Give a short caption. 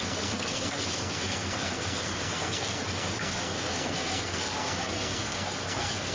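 A crab boat's engine running steadily under a continuous rattle and clatter of wire crab pots being handled on deck, with a hiss that swells and fades over two long stretches.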